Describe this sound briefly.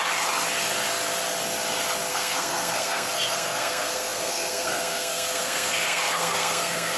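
Electric pressure washer running, its water jet spraying on a motorcycle's rear chain and sprocket to rinse off degreaser-softened grime.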